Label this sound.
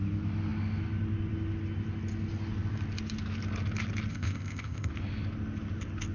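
motor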